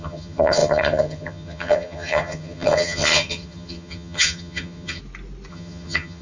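Irregular clicks, clinks and knocks of a stroller's plastic front-fork housing and its metal coil springs and suspension bars being handled and set down on a wooden board, with small clusters of clicks about half a second in and around three seconds in.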